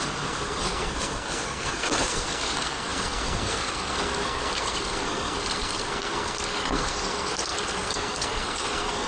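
Steady rush of wind and rolling noise while riding a bicycle, with two sharp knocks about two and seven seconds in.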